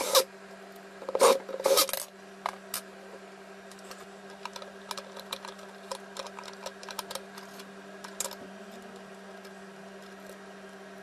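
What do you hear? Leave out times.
A Makita 1902 electric planer being handled and fitted together by hand.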